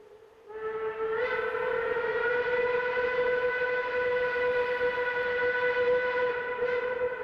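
Steam locomotive whistle of the deep 'hooter' type, blowing one long held blast. It starts a little under a second in, rises slightly in pitch as it opens fully, then holds steady. The fading end of the previous blast is heard at the very start.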